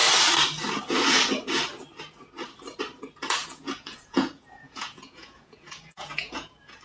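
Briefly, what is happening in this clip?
Fluffy freezer frost bitten and chewed close to a clip-on microphone.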